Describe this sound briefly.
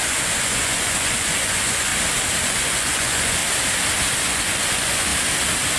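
Large waterfall pouring onto rocks close by: a loud, steady rushing of falling water that holds even throughout.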